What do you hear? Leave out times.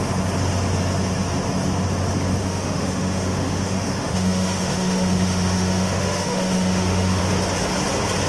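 Kubota rice combine harvester running as it works through the paddy: the diesel engine and threshing machinery give a steady low drone that wavers slightly.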